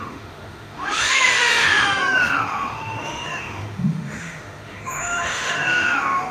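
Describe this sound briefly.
Domestic cats caterwauling in a face-off: a series of long, wavering threat yowls.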